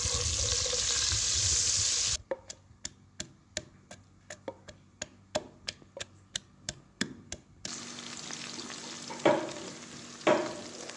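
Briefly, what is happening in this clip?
Sliced onions frying in hot oil in a pot, stirred with a wooden spoon. It starts quiet with a single click.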